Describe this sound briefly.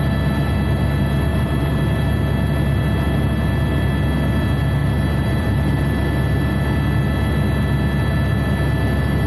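Helicopter in flight heard from inside the passenger cabin: the steady drone of rotor and turbine engine, a deep hum with several constant high whining tones over it.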